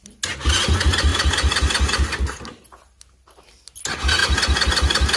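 Electric starter cranking the Minirocket Raptor 150's single-cylinder four-stroke engine by remote start, in two bursts of about two seconds each with a fast even chug of about six beats a second. The engine turns over but does not catch either time: the remote start fails even with the engine warm.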